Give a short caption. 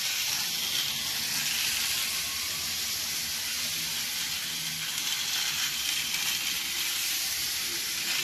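Rail King battery-powered toy train locomotive running fast around its plastic track on 7.4 volts: a steady hissing rattle of the small motor, gears and wheels on the rails, with a faint hum under it.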